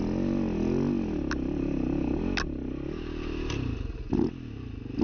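Enduro dirt bike engine revving up and down as the throttle is blipped and opened, heard from on the bike. Several sharp knocks and clatter from the bike come through, with a couple of heavier thumps near the end.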